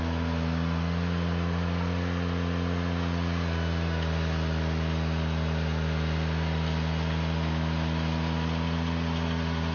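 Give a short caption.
Ventrac 4520 compact tractor's engine running steadily at a constant speed, with a slight waver in pitch now and then.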